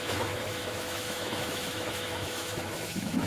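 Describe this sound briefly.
Hot-air rework gun blowing steadily with a hum, heating a phone's BGA chip to melt its solder for removal.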